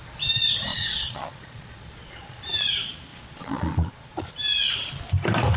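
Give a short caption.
A young American black bear pawing at a hanging plastic feeder.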